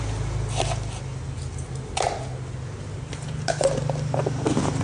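A plastic salt jar being handled and its lid put back on: a few sharp plastic clicks and taps, the loudest about two seconds in, then a quicker run of clicks near the end as the lid goes on. A steady low hum runs underneath.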